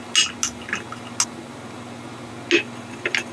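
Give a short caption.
A spoon tapping and scraping against a ceramic dish and a clay pot as toppings are spooned onto rice: irregular sharp clicks and clinks.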